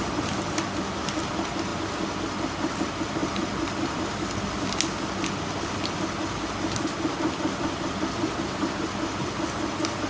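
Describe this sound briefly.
A steady mechanical hum, like an electric fan or room cooler running, with a few faint clicks scattered through it.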